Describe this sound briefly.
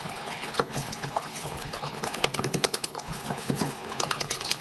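Wire whisk beating thick batter in a stainless steel bowl.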